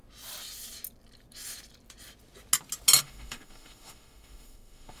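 Ramen noodles slurped from a bowl, then chopsticks and utensils clinking and scraping against a ceramic bowl, with a couple of sharper clinks about three seconds in.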